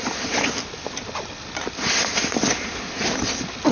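Rustling and handling of a fabric gear bag as a pair of chainsaw chaps is pushed inside and the bag is closed, with scattered light knocks and a longer rustle about two seconds in.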